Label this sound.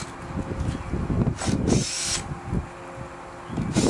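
cordless drill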